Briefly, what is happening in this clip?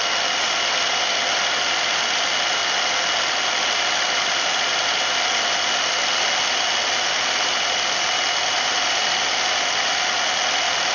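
Film projector running steadily: a constant mechanical whir with a thin high whine through it.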